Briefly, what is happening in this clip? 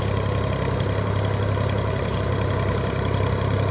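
Tractor's diesel engine running steadily while puddling a flooded paddy field, with an even, unchanging drone.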